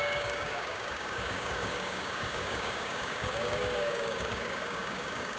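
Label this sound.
model train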